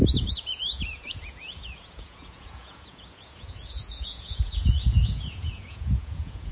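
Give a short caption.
A small songbird singing in two runs of quick chirps.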